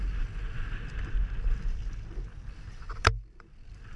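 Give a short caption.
Mountain bike descending a rough dirt trail, heard from a helmet camera: a constant rumble and rattle from the bumpy ride with wind on the microphone.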